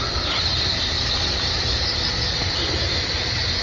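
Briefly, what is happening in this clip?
Crickets chirping in a steady, high trill, with a faint low rumble underneath.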